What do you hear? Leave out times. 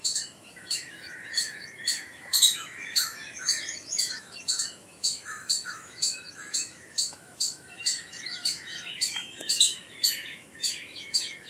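Indian palm squirrel calling.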